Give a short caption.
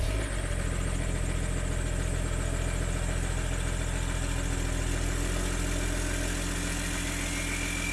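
BMW E46 330d's 3.0-litre straight-six turbodiesel, de-catted with the centre silencer removed so only the rear box remains, cold-started.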